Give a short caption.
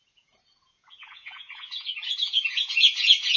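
Sooty-headed bulbuls (kutilang) calling.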